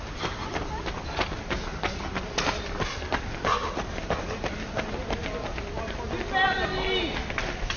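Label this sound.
footsteps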